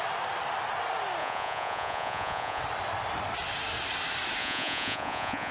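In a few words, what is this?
crowd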